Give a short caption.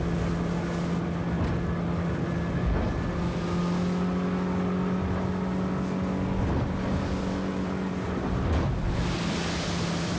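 Motorboat engine running steadily at speed.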